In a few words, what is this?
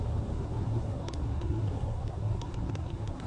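motorcycle engine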